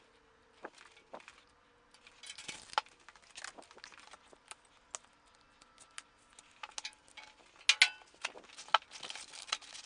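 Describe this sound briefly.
Scattered light clicks, taps and rustles of anti-slip traction tape being handled and laid out on a steel motorcycle lift deck, with small objects clinking as they are set down.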